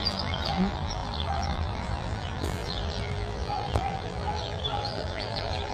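Many birds chirping and calling in short notes, a morning bird chorus, over a steady low rumble. A single sharp click sounds about four seconds in.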